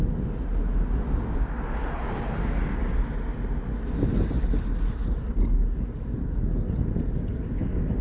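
Wind buffeting a moving microphone: a steady, ragged low rumble, with traffic noise swelling and fading about two to three seconds in.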